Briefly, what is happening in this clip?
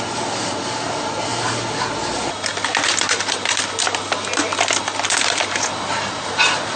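Crinkling and rustling of thin plastic plant trays being handled in scattered bursts as violas are pulled from their cells and set into compost.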